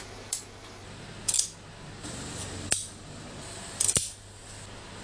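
Painted steel high-chair leg tubes being handled and fitted together, their spring-button locks pressed at the joints: several short metallic clicks and clinks, with louder ones about one and a half seconds in and about four seconds in, over a steady low hum.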